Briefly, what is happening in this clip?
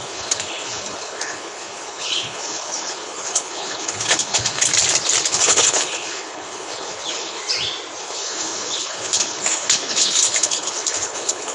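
Plastic and foil sweet wrappers crinkling and rustling as hands pick up, move and hold the packets, in irregular bursts with short quieter pauses.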